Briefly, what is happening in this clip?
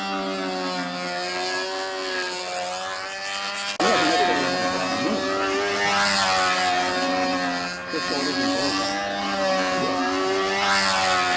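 Control-line stunt model airplane engine running steadily.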